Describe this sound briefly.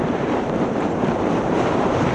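Wind buffeting the camera microphone during a downhill ski run, mixed with the hiss and scrape of skis on snow.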